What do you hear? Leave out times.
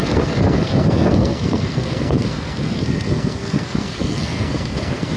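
Wind buffeting the microphone of a phone riding on a moving bicycle, a gusting rumble that swells and fades, mixed with tyre and road noise.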